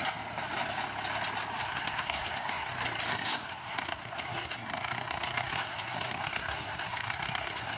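Ford 6610 tractor's three-cylinder diesel engine running steadily as the tractor drives along.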